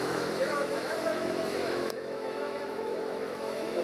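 Indistinct voices of people talking over a steady low hum; the higher sounds drop away suddenly about two seconds in.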